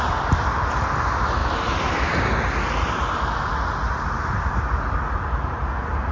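Cars passing on the road, their tyre and engine noise swelling and fading, over a steady low rumble.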